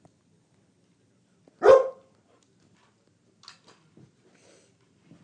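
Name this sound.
dog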